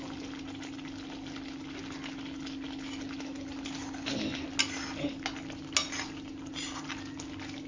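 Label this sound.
spatula in pan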